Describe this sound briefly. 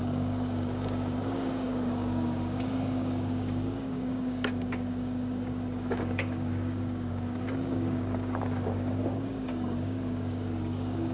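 Bobcat E35 mini excavator's diesel engine running steadily at working revs, its pitch dipping briefly now and then, with scattered knocks and clanks from the bucket working dirt and stone.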